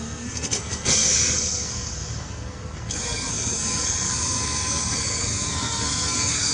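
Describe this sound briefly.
Letrons transforming robot car built from a BMW 3 Series coupé, running with a steady low hum as it transforms.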